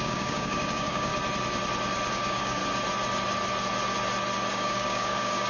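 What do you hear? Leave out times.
Kodak Magnus 400 thermal CtP platesetter running, its plate drum spinning with a steady mechanical hum and several held tones over a rushing noise.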